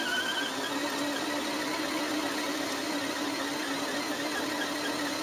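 Electric motor and drivetrain of an Axial SCX10 Honcho RC crawler whining under load as it climbs through sand. The pitch is higher at first, drops about half a second in to a steady low whine, and falls away near the end as the throttle eases off.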